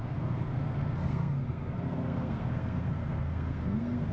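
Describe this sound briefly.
Modified car engine running loud, revved up and back down several times.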